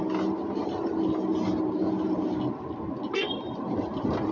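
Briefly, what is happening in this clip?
Car cabin noise while driving slowly over snow-covered road.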